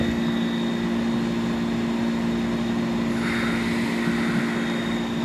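1960s Westinghouse Mobilaire 7000 BTU air conditioner running with its flat-top compressor on: a steady hum under the even rush of air from the fan.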